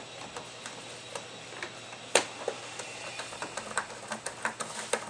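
Small screwdriver turning a screw into the plastic battery cover of an airsoft electric drum magazine: a run of light clicks and ticks. One sharper click comes about halfway through, and the clicks come quicker near the end.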